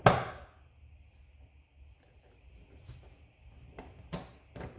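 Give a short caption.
Small metal clicks and taps of an outboard fuel pump's parts and the locking pliers clamped on it, as the pump halves are slid together over screws used as alignment pins.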